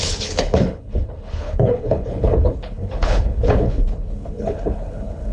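Wooden board knocked and slid into place on a miter saw table: a series of irregular clunks and clatter, with a short rattle near the start that fits a tape measure snapping back.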